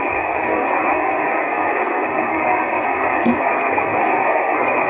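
Steady hiss of band noise from a Yaesu FT-2000 HF transceiver's speaker, tuned to 14.197 MHz on 20 metres, as the operator listens for a reply to his radio-check call and no station answers. A single sharp click comes about three and a half seconds in.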